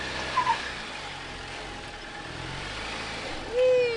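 Stock four-door Jeep Wrangler's engine running steadily at low speed as it crawls over rock ledges. Near the end, a voice calls out in one drawn-out cry that rises and then falls in pitch.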